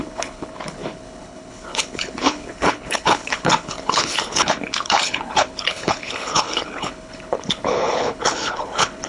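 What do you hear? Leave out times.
Close-miked eating of kimchi ramen: several long, loud noodle slurps.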